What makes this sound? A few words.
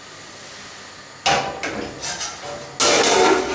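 dishes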